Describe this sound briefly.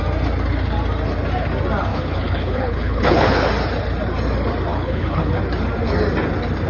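Many people talking in an open-air crowd over a steady low rumble.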